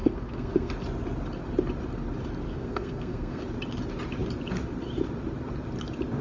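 A person chewing fried chicken with the mouth closed: soft and faint, with a few short sharp clicks and smacks now and then.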